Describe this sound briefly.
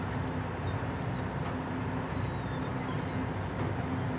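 Gulls calling over the net.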